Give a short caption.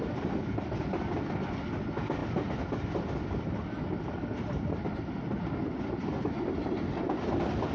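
Running noise of a passenger train heard from the open doorway of a moving coach: a steady, loud rumble of wheels on track with air rushing past.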